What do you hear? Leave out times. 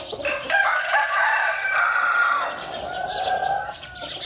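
Several roosters crowing one after another and over one another, with clucking between the crows.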